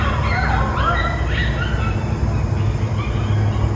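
A group of coyotes howling and yipping together, with many overlapping short rising and falling calls that thin out and fade away about halfway through, over a steady low rumble.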